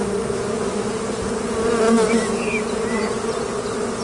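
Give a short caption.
Honeybees at a hive entrance, a steady buzzing hum of many bees, the sound of a calm, busy colony.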